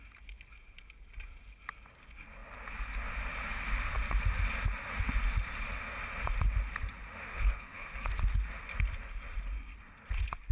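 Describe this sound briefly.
Downhill mountain bike riding fast over a rough rocky trail: wind rumbling on the camera microphone, tyres rolling over dirt and rock, and the bike rattling with frequent sharp knocks as it hits rocks and drops.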